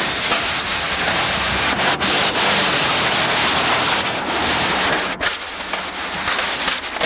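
Skateboard wheels rolling on concrete, a loud steady rushing noise on a camcorder soundtrack, with a few brief dips.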